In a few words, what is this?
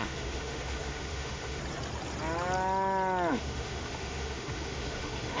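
cow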